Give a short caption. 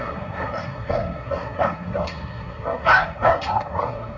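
Several dogs barking and whining in a shelter kennel.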